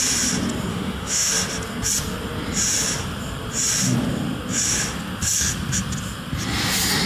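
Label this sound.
marker pen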